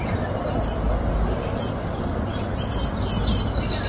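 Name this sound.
bird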